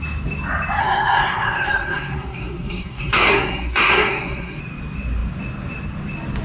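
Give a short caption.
A rooster crows.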